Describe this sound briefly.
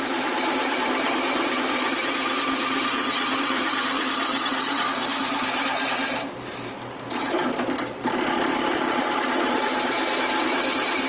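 Turning tool cutting a spinning wooden handle blank on a wood lathe: a loud, steady hiss of shavings coming off.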